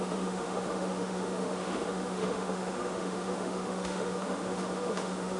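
Steady room hum with a faint higher tone, and a few scattered, faint clicks of typing on a laptop keyboard.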